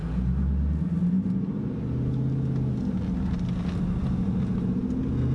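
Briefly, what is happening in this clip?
Dodge Charger's Hemi V8 pulling through the gears while driving.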